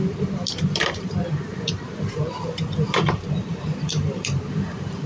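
Soft, irregular clicks and crackles of a blade cutting and chipping into a bar of soap, pieces snapping off one at a time.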